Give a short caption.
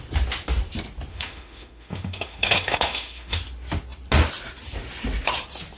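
Rubbing and bumping of a handheld phone on the move, with many irregular low thumps and knocks.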